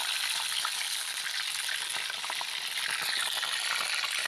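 A piece of chicken breast frying in hot oil in a wok: steady sizzling with small crackling pops. It cuts off abruptly near the end.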